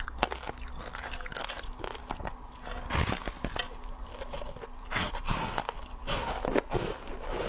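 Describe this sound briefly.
Foam ice being bitten and chewed: a dense, continuous run of crisp crunches and crackles.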